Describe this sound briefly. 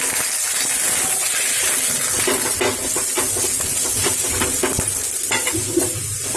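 Paratha sizzling in ghee on a hot tawa, with a steel spoon scraping across it and a few sharp taps of the spoon on the pan.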